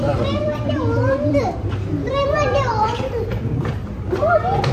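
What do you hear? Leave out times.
Children's voices chattering and calling out, high-pitched and continuous.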